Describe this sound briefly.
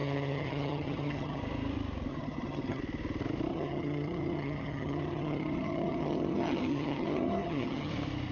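Dirt bike engine running hard under a rider, its pitch rising and falling as the throttle is opened and closed over and over.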